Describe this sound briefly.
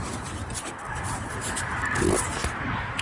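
Screwdriver turning a screw into the sheet-metal wiring cover of an electric motor: small metal clicks and scraping, with a few sharper ticks.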